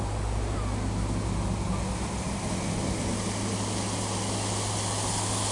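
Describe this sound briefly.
Lake ferry's engine giving a steady low drone, with water rushing in the churned wake as the boat pulls out of port.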